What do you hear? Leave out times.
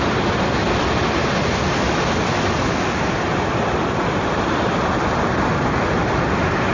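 Ocean surf breaking and washing up a sandy beach: a steady rush of noise.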